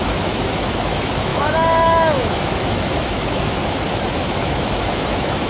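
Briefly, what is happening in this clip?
Steady rushing water of a stream or small waterfall.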